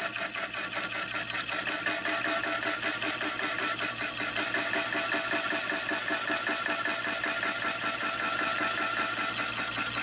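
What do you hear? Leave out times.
HSS slitting saw in a mini lathe spindle turning at about 350 RPM, cutting a cross slot into a brass bar: a continuous ringing cut over the running lathe.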